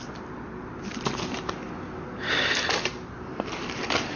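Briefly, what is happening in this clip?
Plastic packs of fishing jigs crinkling and clicking as they are handled and dropped into a clear plastic tackle box.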